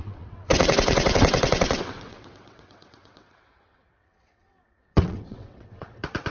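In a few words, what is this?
machine gun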